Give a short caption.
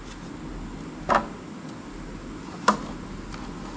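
Wooden panels of a flat-pack desk organizer handled and fitted together: light taps and knocks.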